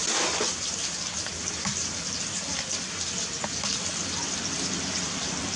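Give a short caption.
Steady trickle of rainwater running and dripping after a storm, with a few sharp clicks or taps.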